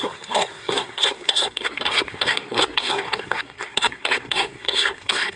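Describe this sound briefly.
Spatula stirring chicken intestines in a metal wok, a fast irregular run of scrapes and knocks against the pan.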